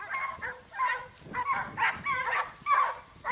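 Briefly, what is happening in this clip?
Beagle giving tongue as it hunts through cover.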